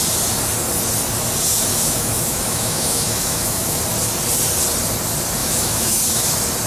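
Spray gun hissing as compressed air atomizes silver metallic basecoat, laying a light final coat at lowered pressure, about 11 PSI. The hiss swells and eases with each pass and cuts off abruptly near the end.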